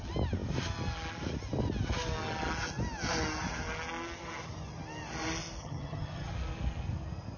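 Blade 150S micro RC helicopter, running at about a 5000 rpm headspeed, whining from its electric motors and spinning rotors. The pitch rises and falls again and again as it manoeuvres, over a low rumble.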